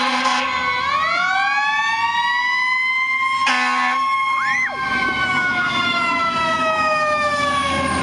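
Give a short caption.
Fire engine sirens wailing as the trucks pass, several siren tones overlapping and gliding up and down.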